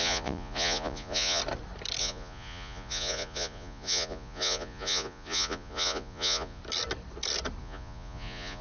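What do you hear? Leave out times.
Hand-worked log-support mechanism on a sawmill bed clicking like a ratchet, with a few single clicks.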